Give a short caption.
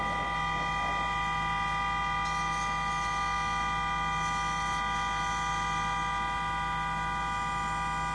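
A vehicle horn blaring continuously, a steady chord of several pitches held without a break or change.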